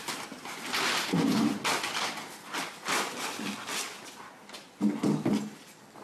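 A dog making short vocal sounds in irregular bursts, mixed with scuffling noises.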